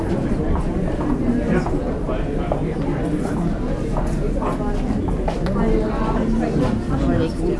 bochum, schauspielhaus, audience arriving
in front of the "kammerspiele" (i. e. the intimate theatre of the bochum schauspielhaus).
recorded june 23rd, 2008 before the evening show.
project: "hasenbrot - a private sound diary"